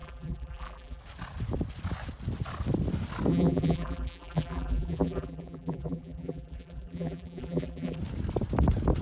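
Hoofbeats of racehorses walking: an uneven clip-clop of knocks that grows louder as horses pass close, about three and a half seconds in and again near the end.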